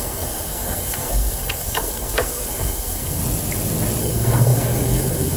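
Socket ratchet on a long extension clicking in short, irregular runs as it turns a bolt on a Kubota tractor engine. A single loud metallic knock comes near the end.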